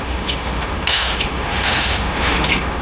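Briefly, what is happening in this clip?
Metal spoons scraping and clinking against stainless steel plates while eating dalia, in scattered short strokes.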